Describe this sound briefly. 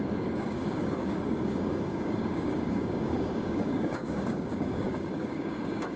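Freight train of gondola wagons rolling past, steel wheels running over the rails in a steady rumble.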